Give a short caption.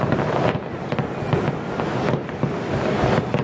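Fireworks display: a rapid, continuous barrage of aerial shell bursts and crackling.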